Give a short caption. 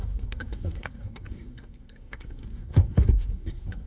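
Interior road noise of a four-wheel-drive vehicle driving off-road over rough desert ground: a steady low rumble with rattling and several sharp knocks as it goes over bumps.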